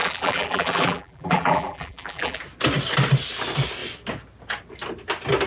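Kitchen objects being handled at a counter: scattered knocks and clacks of containers and utensils being set down, with short rattling or rustling stretches in between.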